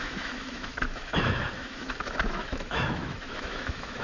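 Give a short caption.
Commencal Meta HT AM hardtail mountain bike rolling down a dirt singletrack: tyre and wind rumble with frequent sharp knocks and rattles from the bike over rocks and bumps.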